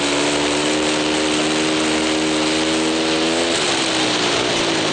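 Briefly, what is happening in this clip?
Suzuki LTR 450 quad's single-cylinder four-stroke engine running hard at high revs, heard from the rider's seat. Several times the revs drop briefly and climb back up as the throttle is eased and reopened through the turns.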